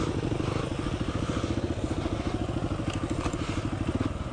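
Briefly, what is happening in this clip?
Enduro dirt bike engine revving up and dropping back again and again as it is ridden, with scattered knocks and clatter.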